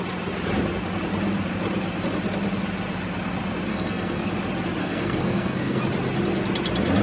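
Metal lathe running and turning down a steel diesel-pump camshaft, a steady machine hum under the noise of the tool cutting. Near the end a rapid, even, high ticking joins in and the sound grows a little louder.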